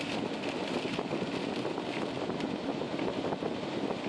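Storm-force wind buffeting a car, heard from inside the cabin, with rain and sea spray pattering in many small ticks on the windscreen and bodywork.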